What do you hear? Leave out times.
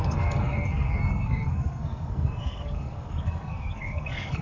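Small birds chirping in quick twittering runs over a steady low rumble on the trail camera's microphone.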